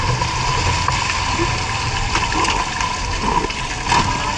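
Mercury outboard motor running, with a steady low rumble, wind and water noise. A light knock comes about a second in and another near the end.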